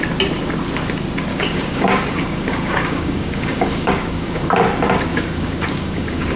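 Metal fork clinking and scraping against a glass baking dish while scooping creamy pasta: a few short sharp clinks, the loudest about one and a half and four and a half seconds in, with quiet chewing between them.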